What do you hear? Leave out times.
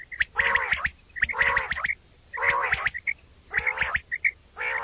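Quail calling over and over in short, clipped notes, often in quick runs of two or three.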